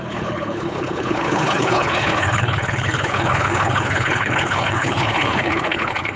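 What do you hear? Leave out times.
John Deere 5050 D tractor's three-cylinder diesel engine running, its exhaust blowing up through an air-filter element held over the vertical exhaust pipe to clean out the dust.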